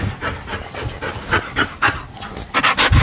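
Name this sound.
dog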